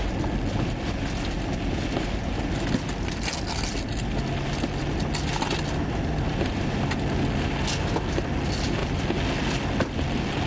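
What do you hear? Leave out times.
Strong wind and rain battering a vehicle, heard from inside the cabin, with many sharp ticks and knocks of rain and falling debris striking the windshield and body.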